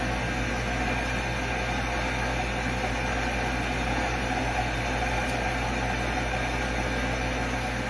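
Steady hum and hiss of a running appliance motor, even and unchanging, with a low mains-like hum and a faint steady tone above it.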